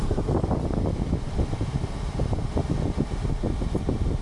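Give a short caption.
Car on the move, heard from inside the cabin: a steady low rumble of engine and road noise.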